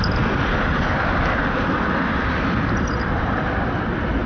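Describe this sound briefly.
Steady low rumble of road traffic on the bridge, with no break or change.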